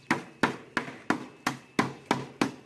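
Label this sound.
pounding stick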